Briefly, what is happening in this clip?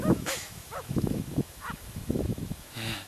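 A person laughing in short, yelp-like bursts.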